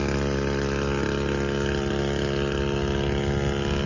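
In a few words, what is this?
outboard motor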